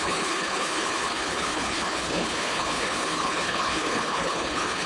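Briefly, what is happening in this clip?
Handheld hair dryer running steadily while blow-drying hair: a continuous rush of air with a steady whine.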